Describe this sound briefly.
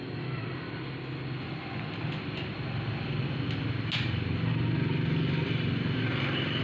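Handling of a stand fan's wire front guard as it is fitted.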